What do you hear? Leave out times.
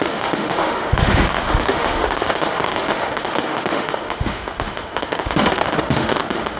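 Fireworks display: a dense, nearly unbroken barrage of bangs and crackling from aerial shells bursting overhead.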